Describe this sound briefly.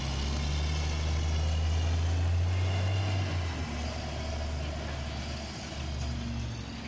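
Diesel engine of a rear-loader garbage truck pulling away and accelerating.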